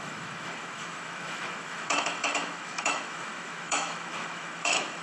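Metal parts of a manual tube bender clinking and clacking: a quick cluster of sharp metallic clicks about halfway through, then single louder clanks about a second apart, each ringing briefly.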